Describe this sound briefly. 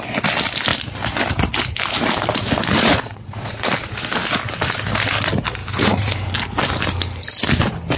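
Plastic postal mailer bag rustling and crinkling as it is handled.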